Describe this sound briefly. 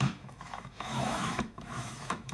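Sliding paper trimmer cutting a sheet of heavy cardstock.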